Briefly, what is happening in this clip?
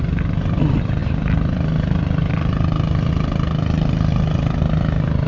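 A steady low engine drone that holds an even pitch throughout, with a rumble beneath it.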